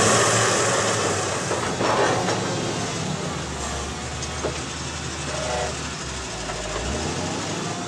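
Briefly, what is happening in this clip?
Ginaf 360 ATI maize truck's diesel engine running steadily, gradually growing quieter.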